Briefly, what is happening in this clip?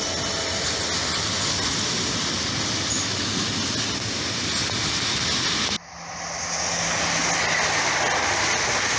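A GB Railfreight Class 66 diesel locomotive's two-stroke V12 engine runs as it hauls loaded freight wagons past, with wagon and wheel rumble and a faint high squeal.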